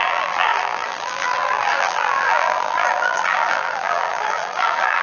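Hunting dogs yelping and baying without a break, several voices overlapping, as they give tongue while chasing game.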